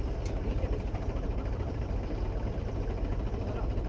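Tractor diesel engine running steadily, driving a pulley-wheel water pump. There is a short click about half a second in.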